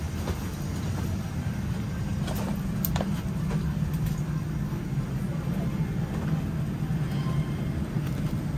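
Steady low rumble of a moving road vehicle heard from inside, with a few light clicks about two and a half seconds in.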